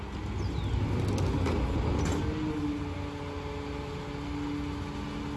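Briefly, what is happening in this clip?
Freightliner Econic garbage truck with a McNeilus rear-loader body working its route.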